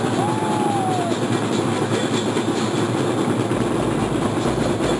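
Marching band drums played in a continuous rapid cadence, heard as a dense, steady, distorted clatter.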